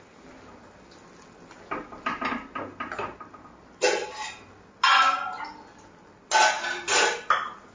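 Metal kitchenware clattering: several short clusters of clinks and knocks with a little ringing, the loudest about four and a half seconds in.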